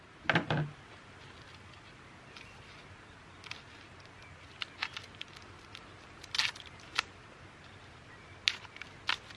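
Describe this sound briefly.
Hands handling a spool of cord and a small tool: scattered clicks and brief rustling.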